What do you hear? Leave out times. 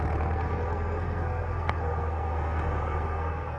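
Dewan Foton Leopard tractor's diesel engine running steadily while it pulls a cultivator through the soil.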